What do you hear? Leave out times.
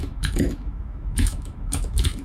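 Typing on a computer keyboard: a run of irregular keystrokes.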